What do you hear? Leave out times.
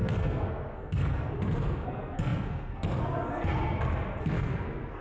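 Basketball bouncing on a hardwood gym floor.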